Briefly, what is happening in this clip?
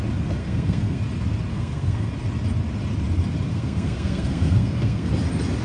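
Double-stack container well cars of an intermodal freight train rolling past, giving a steady low rumble of steel wheels on rail.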